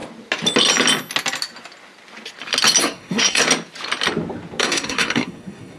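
Small metal parts from a rotary table clinking against each other as they are handled and dropped into a plastic basket, in several quick clusters of clinks.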